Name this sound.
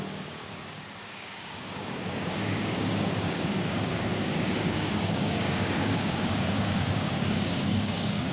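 road traffic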